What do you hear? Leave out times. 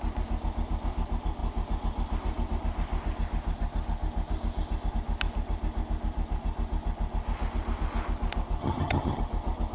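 ATV engine idling with a steady, even pulse.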